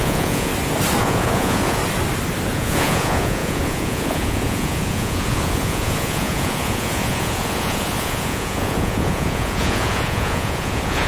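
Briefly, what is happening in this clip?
Thunderstorm.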